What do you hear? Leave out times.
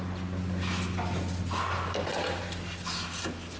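Light metallic clinks and knocks as a chrome air-filter backplate with its intake trumpets is worked loose and lifted off the carburettors.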